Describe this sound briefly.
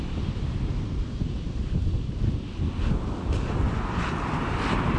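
Wind buffeting the microphone over the sound of surf breaking on a pebble beach.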